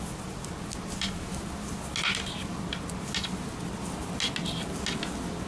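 Wooden-tipped circular knitting needles clicking faintly against each other as stitches are worked, a few irregular taps with the sharpest about two seconds in.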